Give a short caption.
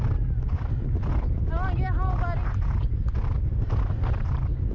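A Thoroughbred galloping on turf.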